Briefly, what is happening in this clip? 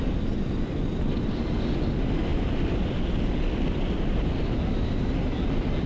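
Airflow buffeting the action camera's microphone in flight under a tandem paraglider: a steady, loud rush of wind noise, with a faint wavering tone drifting up and down through it.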